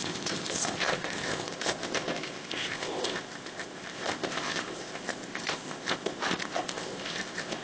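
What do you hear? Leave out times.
Thick, chunky slime being squished and stretched by hand, giving off irregular sticky clicks and crackles.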